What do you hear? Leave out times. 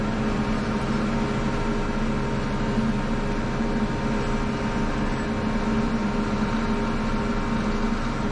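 Snowblower engine running steadily at a constant speed while the driveway is cleared of snow.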